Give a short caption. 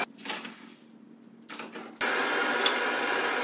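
Sliding-table panel saw and its dust extraction running steadily with an even whir and a faint high whine.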